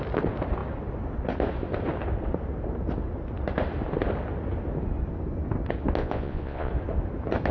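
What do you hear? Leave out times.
New Year's Eve fireworks and firecrackers going off all over the city.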